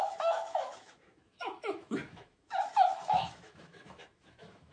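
A dog whining and yowling in several short bursts, some held for about a second, mixed with a talking hamster toy repeating the sounds back at a higher pitch.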